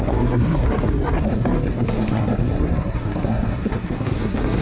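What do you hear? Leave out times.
Wind buffeting the microphone of a Honda Transalp 600 motorcycle riding a dirt track.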